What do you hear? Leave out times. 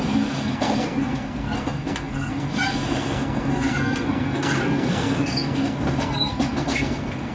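Running noise of a Zentralbahn metre-gauge passenger train heard in the open gangway between two cars: a steady loud rumble, with frequent short high-pitched squeals and scattered clicks and clatter.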